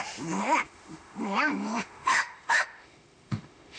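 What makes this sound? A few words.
dog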